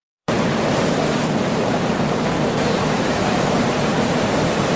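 Steady rushing noise, even and unbroken, starting abruptly about half a second in after a moment of dead silence.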